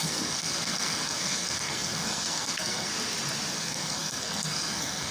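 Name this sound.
ambience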